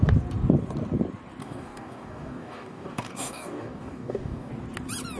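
A squeaky toy squeezed in two quick runs of squeaks, about three seconds in and again near the end. Low muffled bumps in the first second or so.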